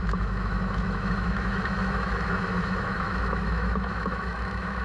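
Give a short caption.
Zetor tractor's diesel engine running steadily as it drives, heard close to its upright exhaust pipe.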